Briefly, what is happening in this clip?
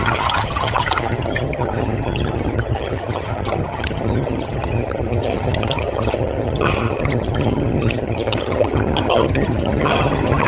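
Shallow seawater lapping and trickling among shoreline rocks, over a steady low rumble, with scattered light knocks.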